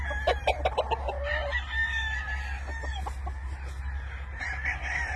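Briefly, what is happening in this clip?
Many gamefowl roosters crowing over one another without pause, with clucking among the crows. A brief rapid rattle.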